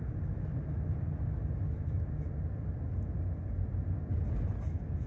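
Steady low rumble of a moving car, heard from inside the cabin: engine and road noise while driving.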